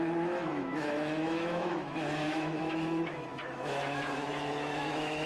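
Legends race car's motorcycle engine running hard at high revs, its pitch dipping briefly about a half and three seconds in as the throttle is eased, then climbing again and holding steady.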